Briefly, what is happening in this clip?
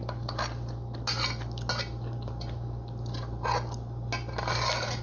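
Metal spoon clinking and scraping against a soup bowl while eating, in scattered short clinks.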